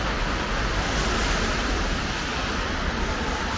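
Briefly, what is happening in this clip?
A car passing on a wet street, its tyres hissing on the water.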